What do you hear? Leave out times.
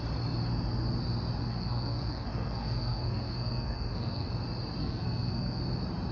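Chorus of night insects trilling steadily in one high-pitched band, with a fainter, lower steady tone and a low rumble underneath.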